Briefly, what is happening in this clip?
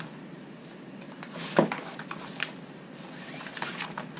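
Paper rustling and small knocks as the pages of a kit instruction booklet are turned and handled on a desk.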